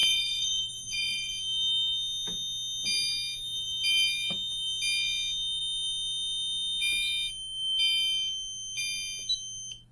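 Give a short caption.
Two fire alarm horn strobes sounding together. One beeps the temporal code-3 evacuation pattern (three beeps, a pause, repeating), and the other holds a continuous, annoying high-pitched tone.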